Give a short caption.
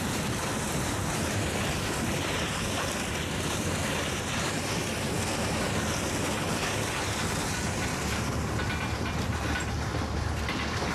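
Small boat hull dragged on a chain over wet gravel and through puddles: a steady scraping, crunching clatter mixed with the towing vehicle running.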